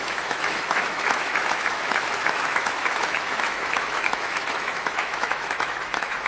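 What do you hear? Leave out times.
Audience applauding.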